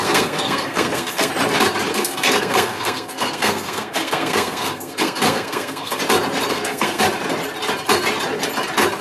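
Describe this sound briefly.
Workshop machinery clattering: flywheel-driven mechanical power presses stamping steel oil filter parts.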